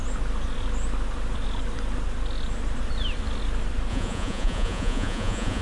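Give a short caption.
A loud, steady buzzing hum, with a few short, high bird chirps over it.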